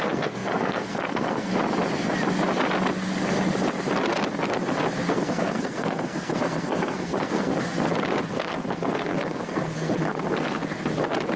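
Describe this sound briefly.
Speedboat engine running at speed, with heavy wind buffeting the microphone and water spray rushing over it. The engine note shifts a little in pitch now and then.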